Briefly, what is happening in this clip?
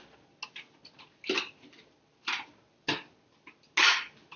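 Irregular short clicks and knocks as a food storage container is got out and handled, two of the knocks louder than the rest.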